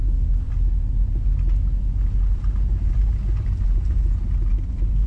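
Car driving slowly, with a steady low engine and road rumble.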